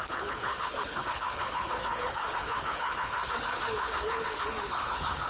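Model steam locomotive's sound system chuffing rapidly and evenly, about eight chuffs a second, with voices murmuring underneath.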